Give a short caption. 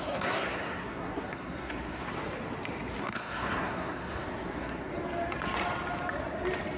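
Hockey pucks shot with a stick on indoor ice.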